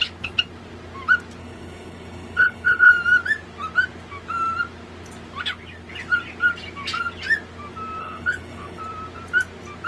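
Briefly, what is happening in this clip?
Small pet parrot chirping and chattering in bouts of short warbling notes mixed with sharp clicks.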